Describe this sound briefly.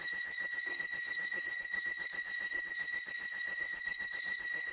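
A boy's high-pitched squeal, drawn out unbroken at one unchanging pitch, shrill like an alarm tone.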